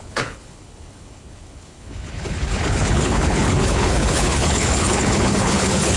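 Two sharp knocks just after the start, then a passenger train passing over a bridge: a rumble that builds from about one and a half seconds in and runs on steadily.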